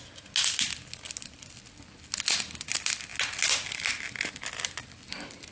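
Sharp cracks and crackles from the Huawei Mate 20 Lite's broken screen glass splintering and its adhesive tearing as a metal pry tool works it off the frame. A few snaps come about half a second in, then a busier run of cracks from about two and a half seconds in.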